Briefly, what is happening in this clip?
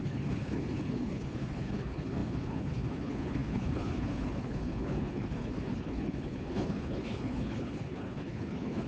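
Steady rumble of a train carriage's wheels on the rails, heard from inside the carriage as it runs through a tunnel.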